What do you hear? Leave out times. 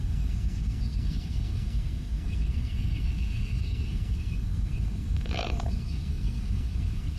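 Outdoor backyard ambience: a steady low rumble of wind on the microphone, with small birds trilling repeatedly in the background.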